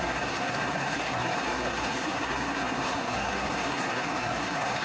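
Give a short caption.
Keystone K-502 8mm movie projector running steadily, its motor and film-advance mechanism whirring as the film plays through.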